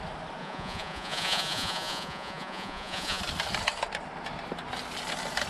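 Wind rumbling on the microphone, with two rushing gusts, plus a few light clicks and knocks from a metal wire spool being handled.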